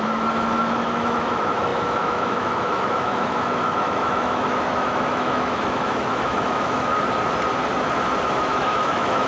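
Diesel railcar KiHa 52 125 under way, heard from inside through an open window: the steady drone of its diesel engines with a high, even whine over the rumble of wheels on the rails.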